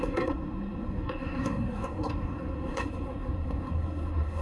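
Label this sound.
gutter end cap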